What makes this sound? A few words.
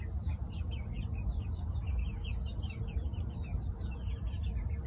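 rooster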